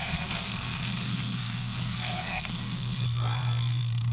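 Drag of a heavy game-fishing reel buzzing steadily as a hooked southern bluefin tuna takes line on a run, over a steady low hum and wind and sea noise.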